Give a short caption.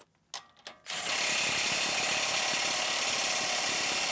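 Cordless impact wrench hammering a CV axle hub nut tight on a front wheel hub.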